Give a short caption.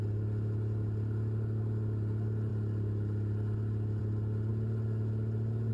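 Cat 627 scraper's diesel engine running loud and steady, heard from inside the cab.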